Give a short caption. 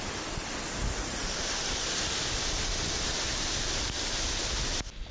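Water rushing over a small creek cascade, a steady hiss with wind buffeting the microphone underneath.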